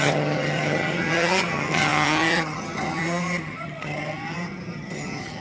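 Motocross bike engines revving on the track, several overlapping, their pitch rising and falling as the riders work the throttle. A steady lower engine drone runs beneath. The engine sound is loudest for the first two and a half seconds, then eases off.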